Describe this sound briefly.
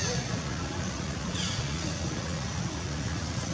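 Scattered short, high-pitched animal chirps and squeaks, some sweeping down in pitch, over a steady low rumble.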